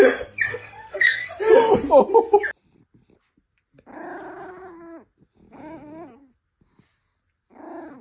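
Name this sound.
dog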